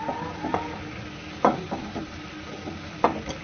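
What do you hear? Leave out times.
Hot mustard oil sizzling in a nonstick frying pan as a wooden spatula stirs and scrapes through pieces of fried salted dried hilsa. There are a few sharp knocks of the spatula against the pan.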